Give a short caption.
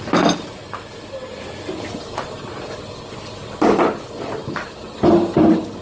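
Chopsticks knocking and scraping against a ceramic rice bowl.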